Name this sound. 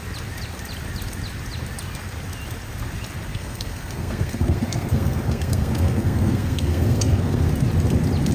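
thunderstorm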